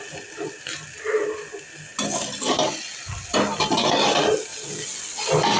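Tomatoes and chopped vegetables sizzling in a frying pan under a steel plate lid, with louder metal clatter and scraping in the second half as the plate is handled and lifted off.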